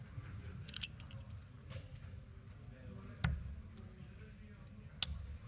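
Steel-tip darts hitting a Winmau bristle dartboard: a few sharp single thuds a second or two apart, the loudest about four and a half seconds in, over low room noise.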